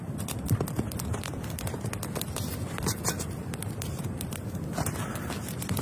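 Wood campfire crackling, with irregular small snaps and pops.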